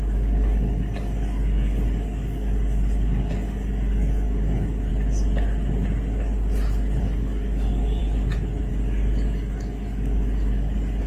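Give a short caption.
Hand-eating sounds.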